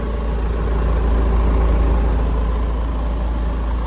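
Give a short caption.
Steady low rumble of a vehicle engine running.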